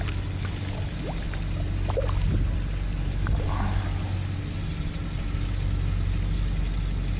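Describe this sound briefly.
A motor running steadily with a low, even hum.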